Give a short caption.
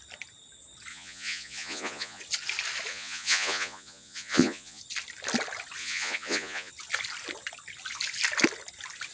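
Shallow, gently flowing stream trickling and splashing over stones and gravel.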